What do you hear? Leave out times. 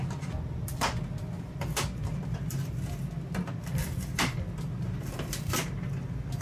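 Irregular clicks, taps and light metallic clatter from LED backlight strips being handled and worked against a TV's sheet-metal backplate, over a steady low hum.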